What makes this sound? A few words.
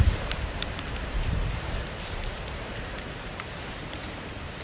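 flint striker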